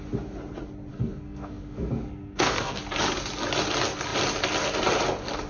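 A few soft knocks of things being handled, then, about halfway through, a much louder crinkling starts up as a plastic chip packet is handled and squeezed.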